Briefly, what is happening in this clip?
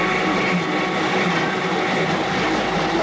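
Underground scraper winch running steadily as it hauls the ore scraper box on its wire rope.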